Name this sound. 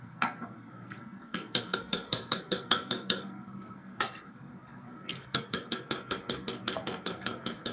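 spoon and bowl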